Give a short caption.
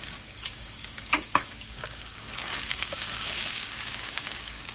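Food frying and sizzling in a pan in several spells, with clicks and knocks of a cooking utensil against the pan.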